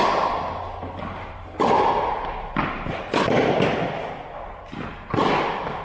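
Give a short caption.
A tennis rally.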